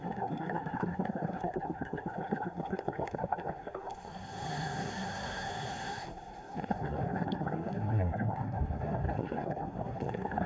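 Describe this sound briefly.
A scuba diver breathing underwater through a regulator.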